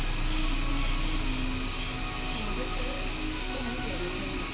Vintage shop, Cicadas sound, r, Traffic sound, Tourists chatting under the tree, Binaural recordings, Sony PCM D100+ Soundman OKM II
Emei Township, Hsinchu County, Taiwan